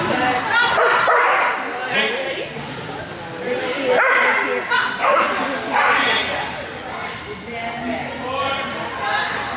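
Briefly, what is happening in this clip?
A dog barking and yipping excitedly, in repeated short high-pitched calls, echoing in a large indoor arena, over background chatter.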